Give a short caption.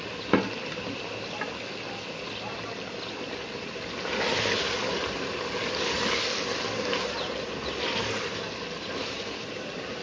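Kachnar buds frying in ghee and yogurt masala in a metal pot, a steady sizzle with faint crackling: the bhuna (frying-down) stage.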